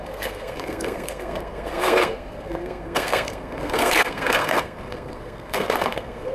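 Sheets of thin, dry flatbread crackling and rustling as they are handled and lifted, in several short, separate bursts.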